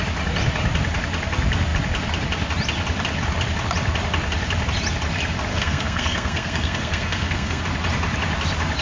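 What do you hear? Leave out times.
Diesel locomotive 6535 hauling a heavily loaded freight train at slow speed, its engine running with a steady low drone.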